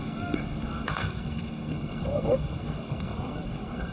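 A softball bat hitting the pitched ball once about a second in: a single sharp crack with a short ring. Scattered voices of players around the field.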